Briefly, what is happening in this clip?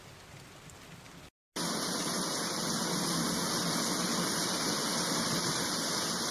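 Running water: a small rock waterfall splashing into a pond.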